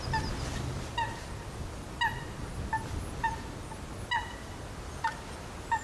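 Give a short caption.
Wild birds calling.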